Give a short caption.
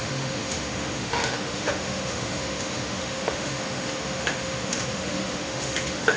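Close-up eating sounds of stir-fried instant noodles (pancit canton): a handful of scattered soft clicks and smacks from chewing and chopsticks.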